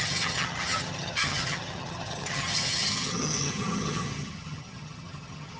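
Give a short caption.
Rock racing buggy's engine running hard at high revs on a steep climb, its pitch swinging up and down.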